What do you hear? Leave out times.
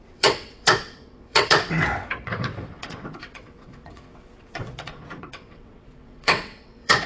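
Ratcheting torque wrench tightening the gooseneck hitch center section's vertical bolts to 150 foot-pounds. Soft ratchet clicks come as the handle swings back.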